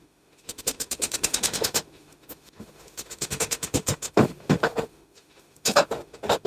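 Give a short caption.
Screwdriver driving and tightening screws on the extruder's mounts, in repeated short bursts of rapid scratchy clicking with pauses between them.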